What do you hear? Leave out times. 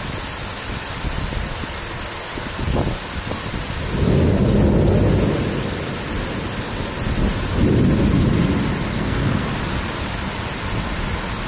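Heavy rain pouring steadily, a constant hiss.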